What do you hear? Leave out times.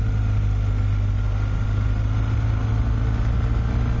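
Vehicle engine running steadily under way, with road noise.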